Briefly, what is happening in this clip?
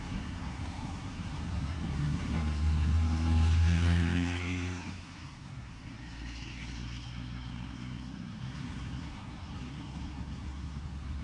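Heavy diesel engines of a CAT excavator and a loaded ten-wheel dump truck running.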